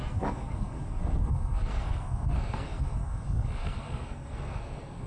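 Wind buffeting the microphone, an uneven low rumble, with a few faint clicks and rustles over it.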